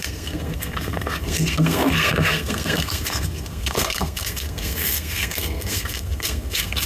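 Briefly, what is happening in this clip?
Blue painter's tape being torn into strips and pressed onto a plastic blue-gun replica revolver: a string of short tearing and crinkling crackles with light taps of handling.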